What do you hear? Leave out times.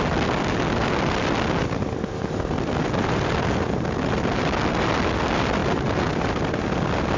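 Motorboat running at speed across choppy water: the boat's engine and water noise mixed with heavy wind buffeting on the microphone, and a faint steady hum underneath.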